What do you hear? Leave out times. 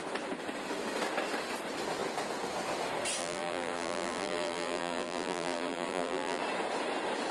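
Freight cars (boxcars, an autorack, covered hoppers) rolling past close by: a steady, even rush of steel wheels on rail with occasional faint clicks.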